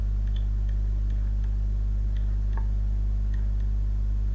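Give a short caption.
Steady low hum under occasional computer mouse clicks.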